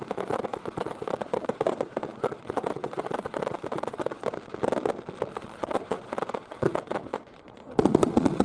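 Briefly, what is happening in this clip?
Fireworks fired in rapid succession.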